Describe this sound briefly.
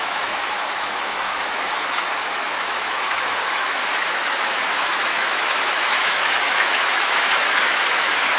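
Wind rustling through tree leaves.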